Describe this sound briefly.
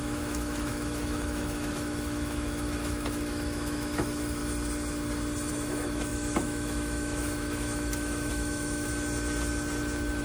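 HVAC unit running: a steady hum made of several steady tones.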